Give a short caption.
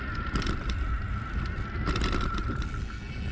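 Wind buffeting the camera microphone and tyres rolling over a rough dirt track, with frequent knocks and rattles from bumps. A steady high whine runs under it.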